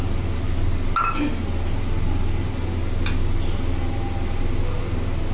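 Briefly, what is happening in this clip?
Steel bowl clinking against an iron kadai as badi are tipped into the greens.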